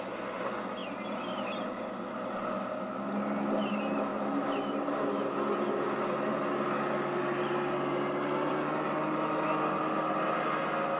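Outboard motor of a small oyster boat running steadily across the water, played back from videotape through a television's speaker. It starts suddenly and cuts off abruptly near the end.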